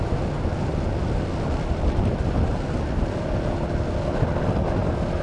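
Wind rushing over the microphone with the steady running of a Honda Forza 350 scooter's single-cylinder engine at cruising speed. A faint steady engine hum comes through from about halfway.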